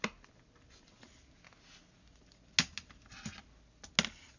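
Handling noise from an iPad in a plastic folio case and a wireless keyboard being picked up: a few sharp hard-plastic clicks and taps, the loudest about three seconds in and again just after four seconds.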